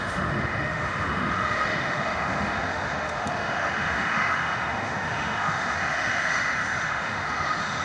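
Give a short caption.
Pilatus PC-24 business jet taxiing, its two Williams FJ44-4A turbofans whining steadily at low power with several high whine tones over a steady rush.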